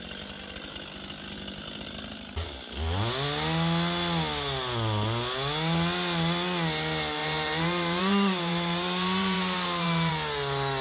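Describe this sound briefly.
Two-stroke petrol chainsaw cutting through the central trunk of an olive tree.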